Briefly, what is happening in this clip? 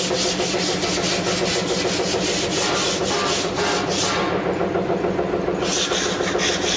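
Workshop machinery: rapid scraping or sanding strokes over a steady hum.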